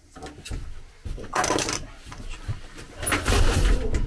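Knocking and scraping of wood being handled and shifted against wooden fittings: a short bout about one and a half seconds in, then a louder, heavier one about three seconds in.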